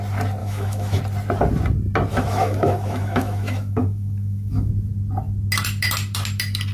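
A wooden spatula scrapes and stirs thick almond-paste halwa around a metal pan. Near the end comes a quick run of sharp knocks from the spatula against the pan.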